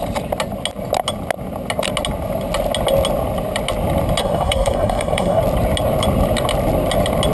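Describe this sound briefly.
Bicycle rolling along a concrete pier deck: a steady rolling rumble.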